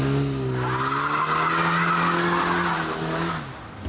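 Car engine revving hard as the car pulls away, with tyre squeal. One steady engine note that rises slightly, then stops near the end.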